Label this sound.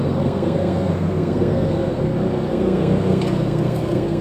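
engine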